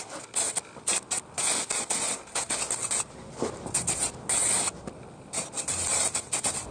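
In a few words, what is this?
spray paint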